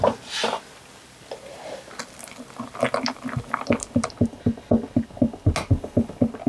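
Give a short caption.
Kitchen handling sounds. A silicone spatula works a thick cream in a glass bowl in quick repeated strokes, with a few sharp clicks. Later, cling film is pulled off the roll and crinkled as it is pressed down onto the cream.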